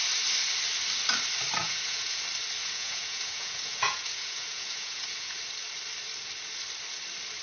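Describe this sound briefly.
Boiled green banana pieces sizzling in oil in a kadai, stirred with a steel spoon that scrapes and clicks against the pan.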